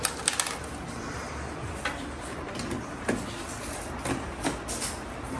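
Scattered plastic clicks and knocks of a red cordless vacuum's battery and attachments being handled and fitted, over a steady low background rumble.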